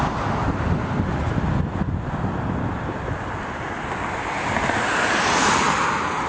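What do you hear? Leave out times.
American Airlines Boeing 737's twin jet engines passing low overhead on landing approach and touching down: a continuous jet roar with a faint high whine that slides down in pitch as it passes.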